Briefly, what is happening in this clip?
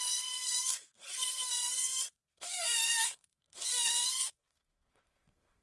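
Cordless oscillating multi-tool cutting through drywall in five bursts of a high whine, each rising in pitch as it starts. The last two bursts are short.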